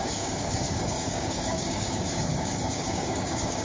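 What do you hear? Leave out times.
Railway turntable rotating with a diesel locomotive aboard, giving a steady, even mechanical rumble.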